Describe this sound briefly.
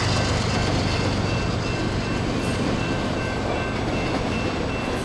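Empty autorack freight cars rolling past on steel wheels and rail: a steady rolling noise of wheels on track, with faint high ringing tones.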